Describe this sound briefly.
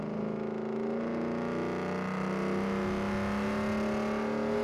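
Chevy LS 327 V8 crate engine with a hydraulic roller cam, running on an engine dyno and heard through its two tall exhaust stacks.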